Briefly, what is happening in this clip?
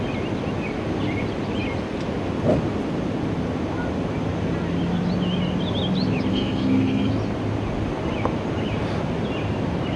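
Outdoor ambience.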